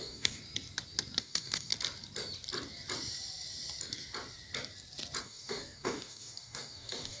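Irregular sharp clicks and taps, about two or three a second, from a small wood fire crackling as sticks prod the embers under a wire grill where nopales are roasting.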